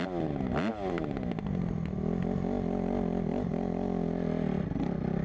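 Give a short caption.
Honda CRF250 dirt bike engine revving up and down as it is ridden across rough grass, its pitch repeatedly rising and falling with the throttle and gear changes.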